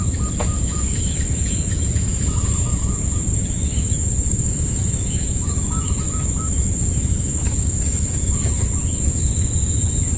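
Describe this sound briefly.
Waterside mangrove ambience: a steady high-pitched insect trill over a low background rumble.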